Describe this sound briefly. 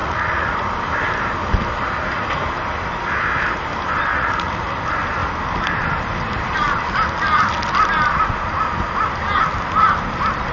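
Crows cawing in repeated harsh calls.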